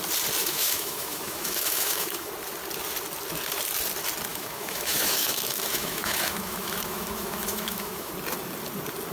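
Swarm of honeybees buzzing in a faint, steady hum, with a handful of short dry-leaf rustles in the first half.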